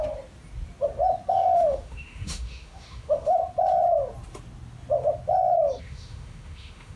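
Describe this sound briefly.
Caged decoy spotted dove cooing repeatedly.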